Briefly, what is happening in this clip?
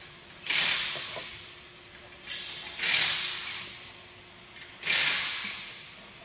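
Locking pliers working a rust-seized M6 license plate bolt.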